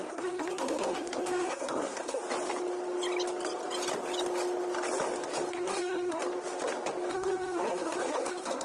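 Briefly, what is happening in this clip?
Extendable roller conveyor running in a trailer: a steady droning tone that cuts out briefly at regular intervals, over continuous rattling and knocks of cardboard boxes moving along the rollers and being handled.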